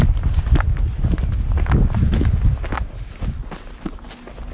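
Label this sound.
footsteps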